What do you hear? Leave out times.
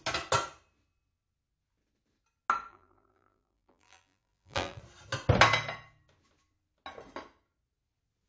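Dishes being shuffled about, clattering and clinking in short bursts with silent pauses between them.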